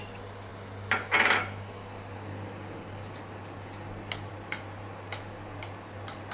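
Metal spoon clinking and scraping against a stainless steel pan while stirring ghee into hot water. A louder scrape comes about a second in, then scattered light clinks, over a steady low hum.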